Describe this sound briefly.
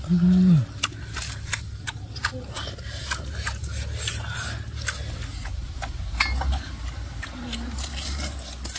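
A knife cutting and scraping through roasted meat on a clay plate: scattered small clicks and scrapes of the blade.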